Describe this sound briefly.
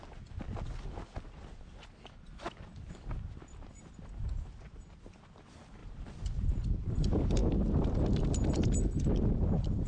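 Walking outdoors with dogs: footsteps and paws on grass and irregular thuds.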